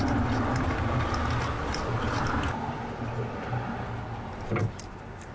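Mounting bolts being turned in by hand on an EGR valve: scattered small metal clicks and handling noise, with one sharper knock about four and a half seconds in. A steady low hum lies behind them and drops away about two and a half seconds in.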